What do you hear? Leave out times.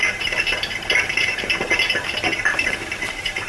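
A metal pan heating on a high flame gives a steady hiss, with scattered metallic ticks and clinks.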